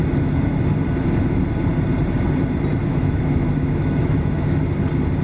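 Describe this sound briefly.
Cabin noise inside a Boeing 737-800 taxiing after landing: the CFM56 engines running at idle, a loud steady drone with a low hum.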